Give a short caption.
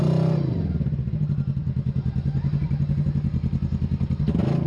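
Off-road vehicle engine running under load, its pitch rising and falling with the throttle.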